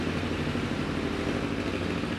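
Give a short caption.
Two-cylinder John Deere tractor engine working steadily under load as it drags a weight-transfer sled through dirt.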